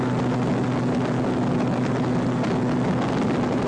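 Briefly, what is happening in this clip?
Airboat's engine and air propeller running under way, with wind on the microphone.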